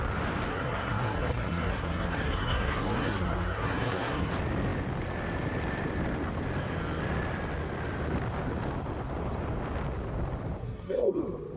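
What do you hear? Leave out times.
Yamaha RX135's two-stroke single-cylinder engine pulling away and accelerating through the gears.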